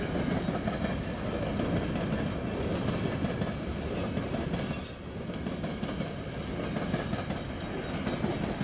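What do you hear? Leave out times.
CN gypsum freight train rolling steadily past, its wheels clicking over the rail joints with faint high wheel squeal now and then.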